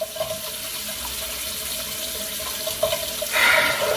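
Bathroom sink faucet left running, a steady hiss of water, with a brief louder rush near the end.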